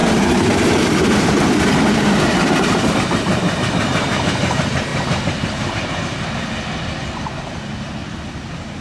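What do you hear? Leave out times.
Freight train of loaded trash gondola cars rolling past close by, the steel wheels running steadily over the rails.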